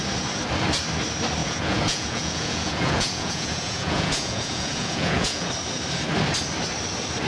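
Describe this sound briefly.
Single-colour printer with rotary die cutter for corrugated board running.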